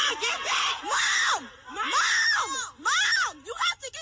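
Women screaming and yelling in a fight, a string of high shrieks that rise and fall, about six in four seconds.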